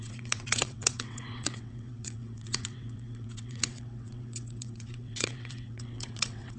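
A baseball card pack's wrapper crinkling in the fingers as they pick and pull at a stubborn seal that will not tear open, in sparse faint crackles and small clicks over a steady low hum.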